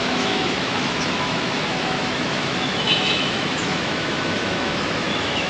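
Steady outdoor background noise with a faint murmur of voices and a few short bird chirps, including a brief trill about two and a half seconds in.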